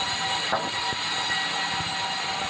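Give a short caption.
Large band-saw headrig running and sawing red meranti timber: a steady high-pitched whine over a constant sawing noise.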